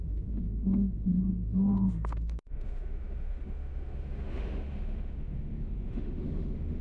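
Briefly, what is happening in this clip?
Steady low rumble of a car's engine and tyres on the road, heard from inside the cabin while driving.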